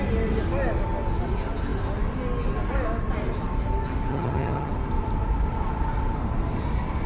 Pudong New Area, Shanghai - In the Atrium Plaza
In the Atrium Plaza, Discharge, The crowd, Electric cars, Binaural recording, Zoom H6+ Soundman OKM II